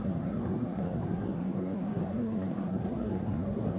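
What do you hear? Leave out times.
Cabin noise of a small propeller plane climbing shortly after takeoff: a loud, steady engine and propeller drone.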